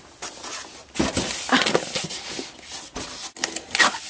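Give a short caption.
Cardboard box and plastic film rustling and scraping as a boxed cutting machine is unpacked by hand: irregular crinkles and rubs with a few sharp knocks.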